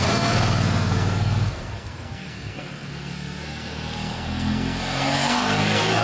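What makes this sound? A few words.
motorcycle engine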